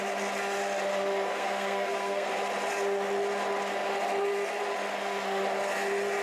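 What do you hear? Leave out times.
Hand-held stick blender running steadily at one constant pitch, its blade churning pears, pistachios and goat milk into a milkshake in a plastic jug.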